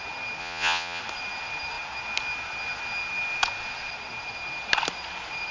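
Sharp cracks of a softball off a bat and into leather gloves during fielding drills, about five of them: the loudest about half a second in, and a close pair near the end. Under them runs a steady hiss with a thin high tone.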